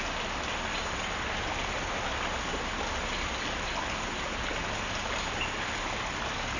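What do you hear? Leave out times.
Steady patter and splash of falling water, even and unbroken.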